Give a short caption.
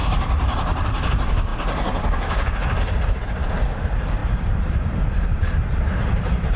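Three-cylinder LNER A1 Peppercorn Pacific steam locomotive 60163 Tornado working hard as it draws nearer with its train: a steady, loud exhaust beat under load, with the run of the coaches on the rails behind.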